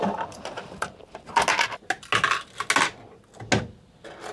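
Clicks and clacks of a flexible 3D-printer build plate being handled and freshly printed PETG test parts being taken off it. Four louder clacks come in the middle, among lighter ticks.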